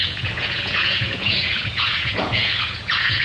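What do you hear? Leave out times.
Birds chirping and twittering steadily, with scattered short rustles and soft knocks of a small animal moving on a towel.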